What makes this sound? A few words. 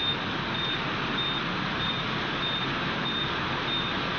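dump truck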